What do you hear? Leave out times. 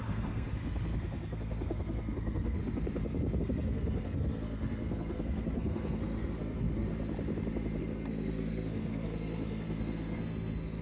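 Twin-engine widebody jet airliner taxiing, its engines at low taxi power.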